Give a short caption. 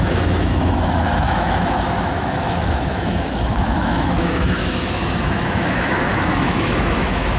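Road traffic.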